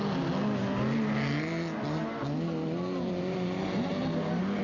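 Several dirt-track race cars' engines revving and easing off through a bend, their notes overlapping and rising and falling with throttle and gear changes. There is a brief rush of noise about two seconds in.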